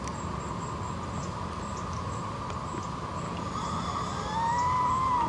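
Steady background hum with faint, evenly spaced high ticking, and near the end one slurred whistle-like call that rises and then falls.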